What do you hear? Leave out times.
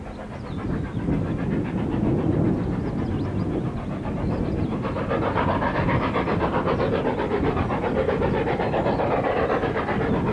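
Steam tank locomotive No. 29, an 0-6-2T, chuffing with its train as it approaches. Its exhaust beats grow louder as it nears.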